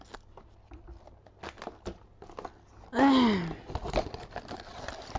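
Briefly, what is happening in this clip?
Scattered small clicks and crinkles of eating and of a cardboard box being handled.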